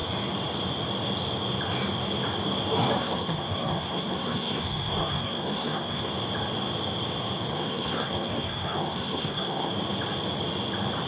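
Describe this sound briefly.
Night chorus of crickets and other insects: a steady high-pitched shrilling in several pitches.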